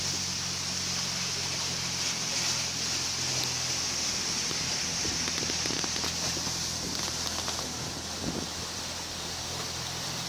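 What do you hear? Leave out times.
Sailing trimaran surfing at about eleven knots: a steady rush of water along the hulls, with a steady low hum underneath.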